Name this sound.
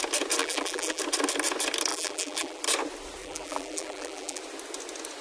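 ratchet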